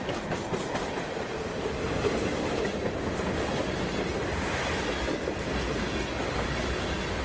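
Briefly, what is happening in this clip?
Freight cars of a passing train rolling by close up: a steady, loud rumble of steel wheels on rail, with rhythmic clacking over the rail joints.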